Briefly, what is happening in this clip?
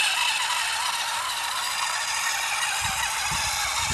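3D-printed RC half-track driving over gravelly ground: its small electric drive motor and plastic gearing whine, the pitch wavering up and down as it speeds up and slows, over the steady clatter of the plastic tracks.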